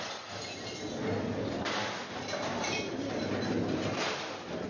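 Metal plates and serving utensils clinking and clattering in a busy communal dining hall, over the steady noise of a crowd. A few sharper clanks stand out, about two seconds in and again about four seconds in.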